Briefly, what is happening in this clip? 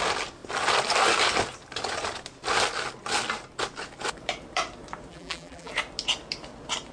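Gloved hands tossing and rubbing a bunch of green onions in a stainless steel bowl, coating them with fish sauce and red pepper seasoning for green onion kimchi.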